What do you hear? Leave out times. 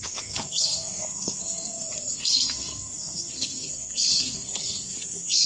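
Steady high insect buzz, with intermittent rustling and crinkling of a woven plastic sack as sprouted palmyra palm nuts are pulled out of it by hand.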